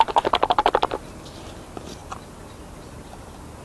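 Small plastic pop-up pot with a few wafter hookbaits and a little liquid glug inside, shaken hard by hand: a quick, even run of rattles lasting about a second.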